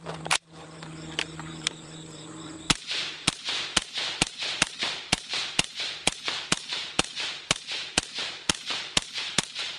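Suppressed IWI Tavor X95 bullpup rifle firing a steady semi-automatic string of about fifteen shots, roughly two a second, starting about two and a half seconds in. Before that, a few clicks come from the rifle being handled.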